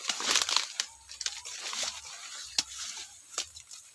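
Broccoli plants being pulled and torn by hand: crunching and rustling of leaves and stems, with a few sharp snaps.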